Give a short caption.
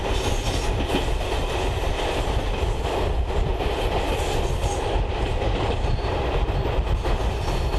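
Loco-hauled passenger train running along a branch line, heard from an open coach window: a steady rumble of wheels on rail with continual clickety-clack from the track. The train is hauled by a ČKD class 749/751 diesel locomotive.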